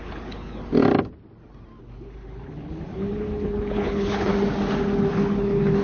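Motorboat engine that drops low about a second in, then speeds up with a rising pitch and settles into a steady run, over the rush of water along the hull. A short loud bump comes just before the engine drops.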